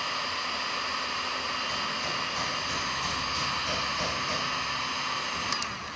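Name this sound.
heat gun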